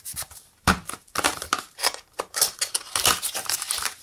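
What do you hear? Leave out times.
Cardboard perfume box being opened by hand.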